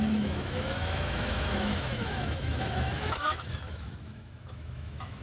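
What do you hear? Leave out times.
Corded electric drill running with its twist bit boring into an aluminium screen-door frame joint.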